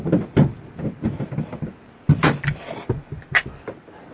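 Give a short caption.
Hand tools and the metal parts of a shower faucet valve being handled: irregular clicks, knocks and short scrapes.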